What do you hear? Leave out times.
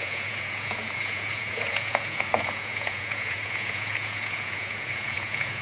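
Sliced onions sizzling steadily in hot oil in a pan, with scattered pops and crackles, as they fry to a light brown. Now and then they are stirred with a spatula.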